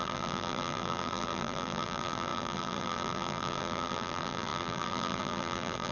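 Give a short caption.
Aquarium pump running with a steady low hum over a constant hiss of bubbling water, unchanging throughout.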